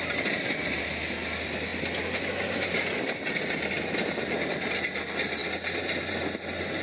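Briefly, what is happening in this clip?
Komatsu crawler bulldozer working: its diesel engine runs steadily under load over the clanking of its steel tracks.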